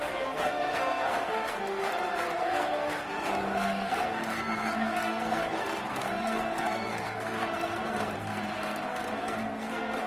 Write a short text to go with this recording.
A short recording of a Saturday afternoon home game at Sunderland Football Club. Various locations in and around the football stadium were used to create this final mix.